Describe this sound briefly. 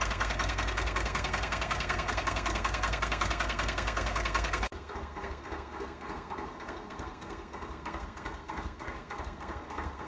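Vintage tractor diesel engine running at idle.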